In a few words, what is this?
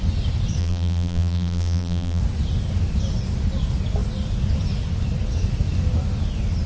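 bird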